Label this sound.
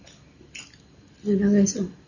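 tableware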